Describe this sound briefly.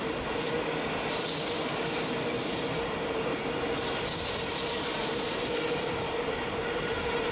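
25T-series passenger coaches of a through train rolling past at line speed without stopping: a continuous rumble of wheels on rail with a steady whining tone.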